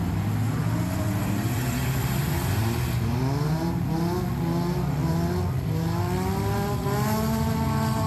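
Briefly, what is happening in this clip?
Engines of several compact demolition derby cars revving up and down over one another.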